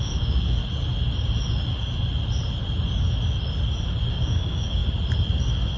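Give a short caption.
Night insect chorus.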